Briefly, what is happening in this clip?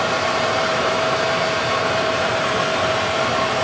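Gas torch burning with a steady rushing hiss as its blue flame preheats an aluminium plate before arc welding.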